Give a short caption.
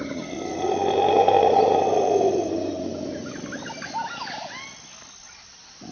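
Tiger giving long, low growling roars.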